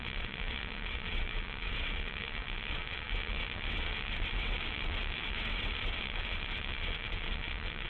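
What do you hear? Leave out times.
Snowmobile engine running at trail speed, heard from the rider's seat under a heavy rush of wind on the microphone.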